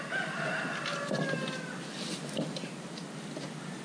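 A rooster crows once, a call of about two seconds that dips slightly in pitch. Two sharp clicks, louder than the crow, come from the wrench working the scooter's oil drain plug, about one and two seconds in.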